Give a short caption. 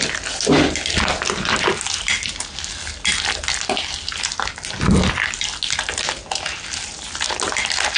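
Wet slime mixed with plastic bag pieces and small balls being kneaded and squeezed by hand: irregular crinkling and crackling with wet squelches, and a few louder snaps.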